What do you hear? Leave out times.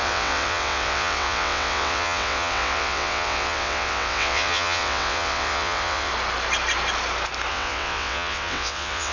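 Steady rush of a shallow river flowing over rocks, over a low steady hum.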